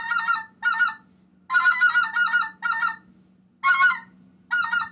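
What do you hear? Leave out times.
Greater white-fronted goose (specklebelly) calls.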